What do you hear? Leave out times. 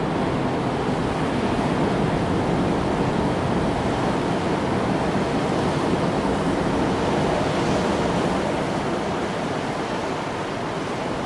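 Ocean surf.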